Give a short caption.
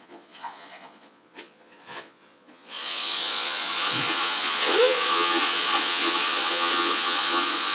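Scattered handling knocks and clicks.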